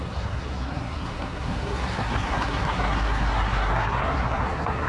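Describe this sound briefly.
Nissan Altima sedan driving up and pulling onto a concrete driveway.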